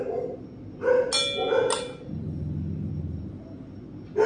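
Young puppies giving a few short barks and yips, with one longer, high-pitched yelp about a second in.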